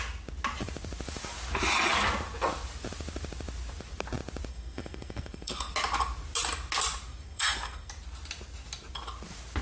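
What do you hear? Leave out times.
Metal clinks, clicks and short rattles of an angle grinder being assembled by hand: a cut-off wheel set on the spindle, the guard turned on its collar, and the flange nut tightened with a pin spanner.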